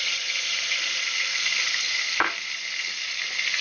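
Chopped spice masala of cumin, chillies, garlic and coconut sizzling in hot oil in a pot as it is added, a steady high hiss. One sharp click a little over two seconds in.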